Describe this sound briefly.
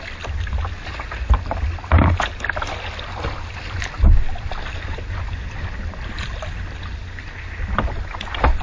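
Choppy sea water sloshing and splashing around a sea kayak's hull, with a few sharp slaps and knocks against the boat.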